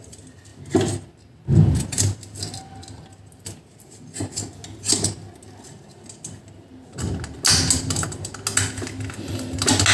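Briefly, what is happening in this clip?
Plastic bulb holder and electrical fittings handled while a wire is fitted into the holder's terminal.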